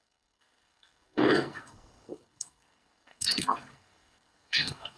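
A quiet room broken by three short, sudden human vocal noises, at about one and a half, three and a half and five seconds in; the first trails off over a fraction of a second.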